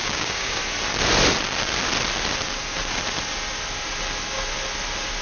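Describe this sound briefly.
Steady hiss of static from the audio channel of an Eachine EV800D analog FPV video receiver. It is broken by several loud crackling bursts.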